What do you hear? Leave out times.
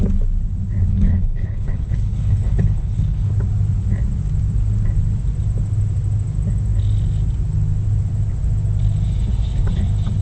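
Steady low rumble of wind buffeting a GoPro's microphone, with a high faint whine from the camera.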